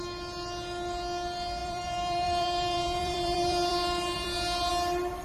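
Indian Railways express train's locomotive horn sounding one long steady blast on a single note, cutting off near the end, over a low rumble as the train approaches at speed.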